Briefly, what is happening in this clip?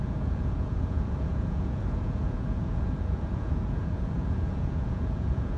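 Seat Leon Mk3's 1.2 TSI turbocharged four-cylinder petrol engine heard from inside the cabin, pulling at full throttle in sixth gear at about 5,000 rpm. It runs as a steady drone under heavy wind and road noise, its pitch creeping up only slowly as the car gains speed near its top end.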